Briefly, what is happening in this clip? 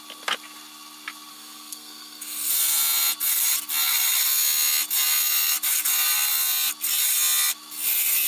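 Wood lathe running with a steady low hum while a turning tool is pressed against the spinning black walnut sphere.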